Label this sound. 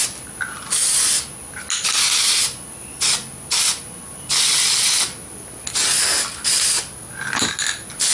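spray can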